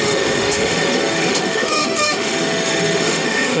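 Gesswein Power Hand 3 power carving handpiece running steadily as its bit thins and contours carved wooden feathers, over the steady rush of a dust collector.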